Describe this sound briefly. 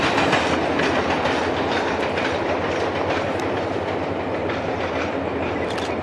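Passenger train cars rolling away on the rails, a steady rumble of the wheels with scattered clicks over the rail joints, slowly fading as the train recedes.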